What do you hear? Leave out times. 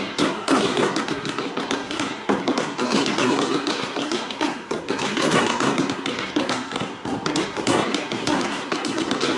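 Tap shoes striking a hard dance-studio floor in fast, dense tap-dance rhythms, with a few brief pauses.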